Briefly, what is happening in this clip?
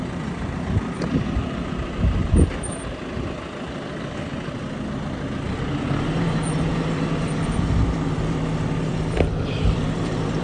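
Diesel engine of a JCB telehandler running while its boom holds a heavy glass panel on straps.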